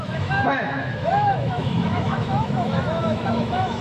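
People talking, with a man calling out "hey!" about a second in, over the steady low hum of street traffic.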